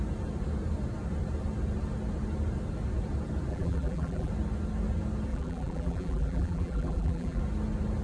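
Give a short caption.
Airbus A330 cabin noise in the climb after takeoff: the steady rumble of the engines and rushing air heard from inside the cabin, with a constant low hum.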